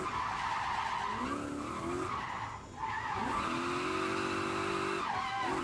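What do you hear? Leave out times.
V8-swapped BMW E28 drifting: the V8 revs rise and fall again and again under hard throttle, over a continuous squeal of sliding rear tyres. The sound drops off briefly a few times when the throttle is lifted.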